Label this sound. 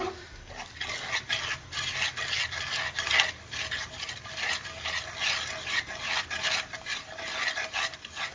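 spatula stirring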